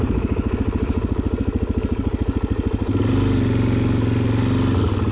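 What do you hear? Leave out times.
Suzuki DR-Z400SM's single-cylinder four-stroke engine running under way, its note rising and falling with the throttle.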